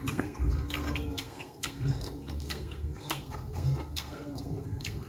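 A person chewing a mouthful of noodles and rice close to the microphone: a string of irregular, sharp wet mouth clicks, a few every second.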